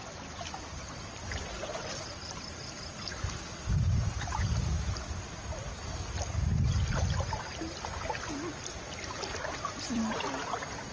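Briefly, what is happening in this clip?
A steady insect chorus, with water sloshing and trickling as people wade and work waist-deep in the river.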